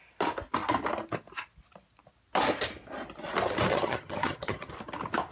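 Dishes and utensils clinking and knocking as they are handled and put away. After a short quiet gap about halfway through comes one sharp loud knock, then a run of clattering.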